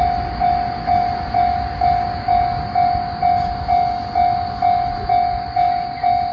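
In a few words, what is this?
crossing bell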